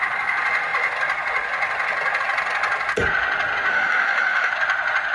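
Class 37 diesel locomotive idling, played by an ESU LokSound 5 sound decoder through a miniature model-railway speaker, thin with almost no low end. About three seconds in, a click as it switches to the next speaker, and the tone of the idle changes.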